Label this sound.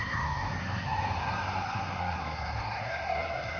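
fire truck siren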